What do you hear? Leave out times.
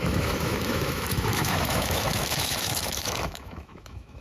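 Lump charcoal poured into a shallow pit dug in the soil.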